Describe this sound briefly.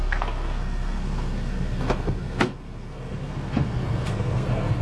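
A car running, heard from inside the cabin as a steady low rumble. Several sharp clicks and knocks sound over it.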